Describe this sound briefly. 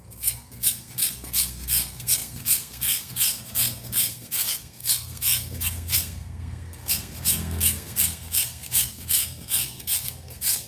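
A peeled raw potato being shredded on a handheld julienne grater.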